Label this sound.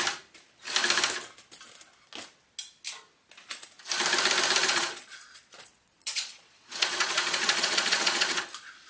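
sewing machine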